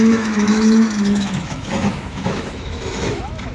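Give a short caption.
A contest car's engine accelerating hard.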